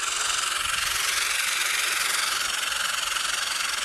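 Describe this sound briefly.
Steady hiss of water sprayed as a fine mist through three AEM atomizing methanol-injection nozzles in a turbo volute, fed by a 12-volt electric pump during a flow test.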